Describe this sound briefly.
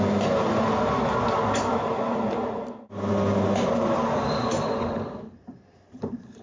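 Milling machine spindle motor running while the tool cuts into an aluminium block.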